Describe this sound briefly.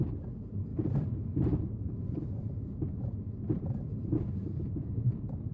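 Car driving slowly, heard from inside the cabin: a steady low rumble of engine and tyres with irregular knocks and rattles.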